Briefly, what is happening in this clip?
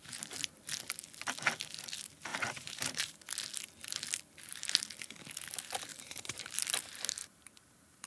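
Wooden spoon mixing crab-innard paste into rice on a plate and crushing crisp fried seaweed chips into it: a dense, irregular run of crackles, crunches and spoon clicks.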